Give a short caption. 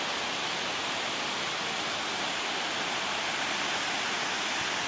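Water pouring over a low weir and running through a rocky river bed.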